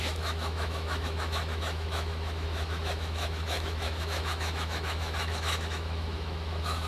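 Wooden block rubbed rapidly back and forth over Delft clay packed into a casting flask half, a dry scraping at about four to five strokes a second, smoothing and firming the packed sand.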